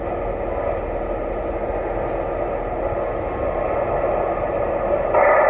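CB radio receiver hissing with static between transmissions. About five seconds in, a stronger signal comes in and the hiss gets louder.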